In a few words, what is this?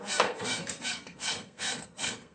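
screwdriver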